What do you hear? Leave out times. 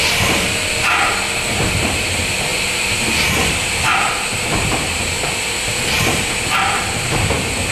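Compressed air hissing into the 1904 Burmeister & Wain No. 1 diesel engine to turn it over for starting, pushing the piston down.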